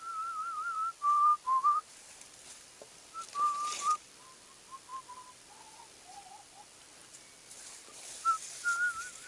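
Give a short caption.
A person whistling a slow tune, held wavering notes in short phrases that go up and down in pitch. A few brief rustles and knocks come in between.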